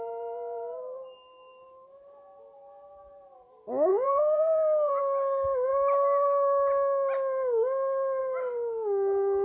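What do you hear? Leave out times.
A white wolf howling: three long howls.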